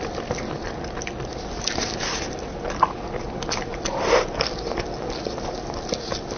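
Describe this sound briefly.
Close-miked eating sounds: chewing and biting, with many short wet clicks and crunches, over a faint steady hum.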